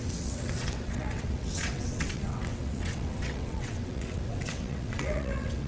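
Seasoning shaker shaken over the meat, then a hand spice grinder twisted: a faint, irregular scatter of dry crunching clicks over a steady low hum.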